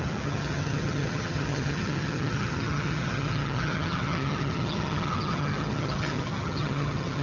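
Street ambience of steady road traffic, a continuous low rumble of passing vehicles, with faint voices in the background.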